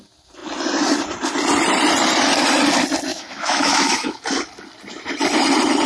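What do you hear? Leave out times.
Hart 20-volt RC truck's electric drive running in bursts as it is driven over loose dirt, with its tyres scrabbling.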